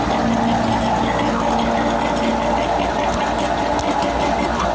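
Electric bilge and sump pumps running steadily, a constant hum with a fast, even rattle. They are pumping out water leaking into the bilge of a plank-on-frame wooden boat, whose planks have dried out over winter and have not yet swollen shut.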